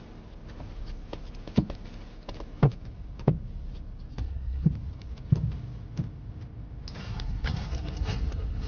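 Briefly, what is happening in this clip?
Footsteps and scattered knocks and thuds of bearers carrying a sedan chair.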